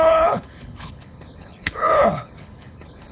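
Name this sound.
human voice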